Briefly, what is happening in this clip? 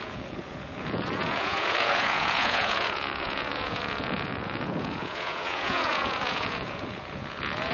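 Wind rushing over the microphone, mixed with the whooshing hum of a dual-line stunt kite's sail and lines as it swoops.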